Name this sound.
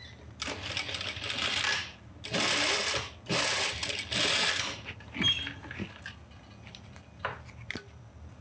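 sewing machine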